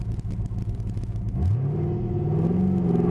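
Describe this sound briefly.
Supercharged Holden VE SS-V ute's V8 idling.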